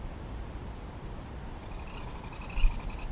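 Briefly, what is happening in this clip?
Wild birds calling in short, scattered calls and chirps.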